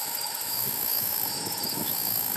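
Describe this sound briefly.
Meadow insects chirring in the grass: a steady high buzzing that comes in long runs of rapid pulses, with a few thinner steady tones beneath it.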